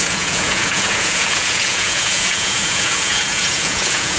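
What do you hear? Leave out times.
Hurricane-force eyewall winds of a Category 4 hurricane blowing with rain, a loud, dense, unbroken noise that holds steady with no letup.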